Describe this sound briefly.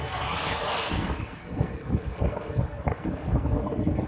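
Wind buffeting the microphone over the steady engine and road noise of a moving motorcycle, the rumble swelling and easing in gusts, with other traffic around.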